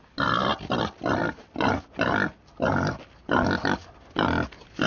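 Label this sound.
pig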